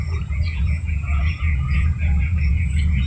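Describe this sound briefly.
Birds chirping in the background, rapid runs of short chirps, over a steady low hum.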